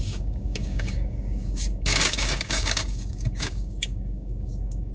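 Handling noises from picking up food packaging and a plastic cup: a few light clicks and knocks, with a louder rustling scrape about two seconds in, over a steady low hum.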